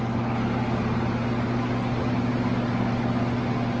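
A steady machine hum with a low drone and a fainter higher tone, unchanging throughout.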